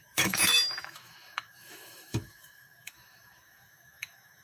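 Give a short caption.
Kitchen utensils clinking as rice wine vinegar is measured into a bowl for a dipping sauce.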